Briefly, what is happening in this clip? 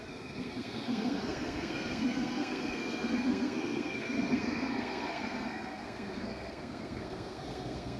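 Alstom Citadis trams running on street track: a low rumble of wheels on the rails and the running gear.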